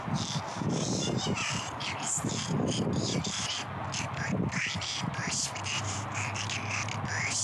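A harsh, raspy, croaking voice in quick short bursts, like cawing, with no clear words: the gibberish voice of a talking tree.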